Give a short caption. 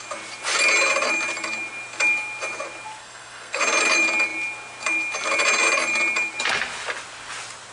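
Metal lathe cutting the thin flywheel casting in about five short bursts, each with a high, steady ringing tone over scraping noise: the thin-section part ringing and chattering under the tool.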